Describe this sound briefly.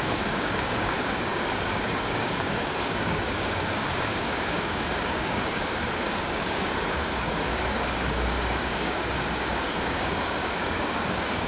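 Creek water running over shallow riffles: a steady, even rushing with no breaks.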